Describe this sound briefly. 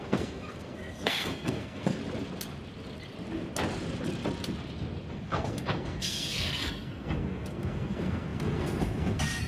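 Ashland Railway locomotive 2023's air horn sounding a chord in a long blast, a short one and another long blast, the warning for a grade crossing.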